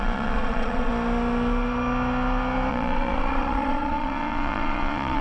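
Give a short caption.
Racing motorcycle engine heard from an onboard camera at speed.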